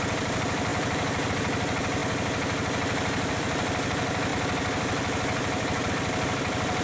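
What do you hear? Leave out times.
Band sawmill running steadily.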